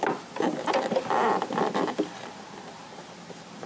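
Small clicks and soft rustling from fingers handling thread around a Singer sewing machine's needle and presser foot, close to the microphone, dying away after about two seconds.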